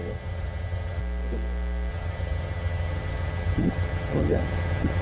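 Steady electrical mains hum with its even overtones, heard faintly through the microphone and sound system, with a few faint short sounds in the second half.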